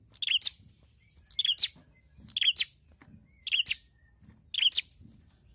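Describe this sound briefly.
Prenjak singing.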